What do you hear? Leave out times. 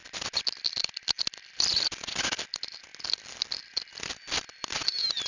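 Transmission-pan bolts being started by hand into the pan over a new gasket: rapid, irregular small metallic clicks and rattles.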